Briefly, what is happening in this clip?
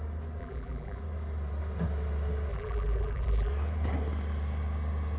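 Caterpillar hydraulic excavator's diesel engine running steadily as the machine digs and swings, with a faint whine that comes and goes.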